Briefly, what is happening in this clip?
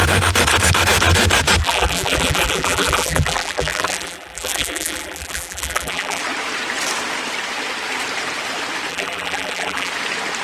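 A blade chopping into a wooden stick on a log: a run of sharp knocks.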